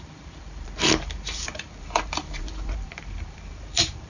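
Tarot cards handled on a table: a brushing slide of cards about a second in, a few soft rustles, and a sharp snap of a card near the end, the loudest sound.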